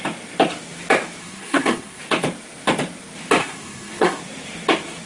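A cat's claws scraping the floor tiles beside its litter box in a series of short, sharp strokes, about two a second, stopping about a second before the end.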